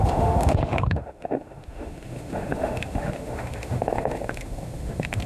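Water splashing and wind noise at the surface that cut off suddenly about a second in as the microphone goes under the water. After that comes a quieter, muffled underwater sound with faint scattered clicks and crackles.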